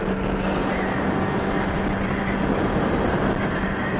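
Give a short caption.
Kawasaki ZX-6R inline-four sport bike cruising, heard from the rider, with heavy wind rush over the helmet or camera microphone and a steady engine drone beneath it. The engine note eases down a little in steps as the bike slows slightly.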